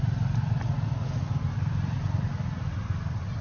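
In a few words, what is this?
vehicle engine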